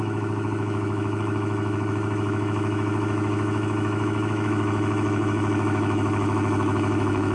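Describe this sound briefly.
Dodge Charger's V8 being remote cold-started: a few faint clicks.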